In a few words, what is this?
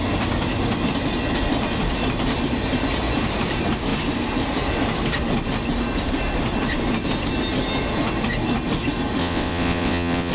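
steam train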